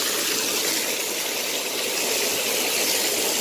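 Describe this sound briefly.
Waterfall pouring close by, a steady rush of falling water heard from just behind the curtain of water.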